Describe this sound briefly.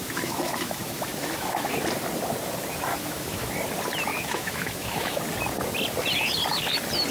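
Hands splashing and squelching in shallow muddy water while groping through mud and grass for fish.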